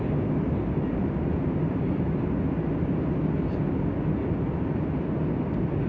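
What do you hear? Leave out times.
Steady jet airliner cabin noise in flight: engine and airflow noise heard inside the cabin, unchanging throughout.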